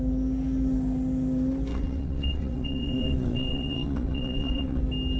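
Mini excavator's diesel engine running steadily, and a little under halfway through a backup alarm starts beeping, a high, evenly spaced beep a little faster than once a second.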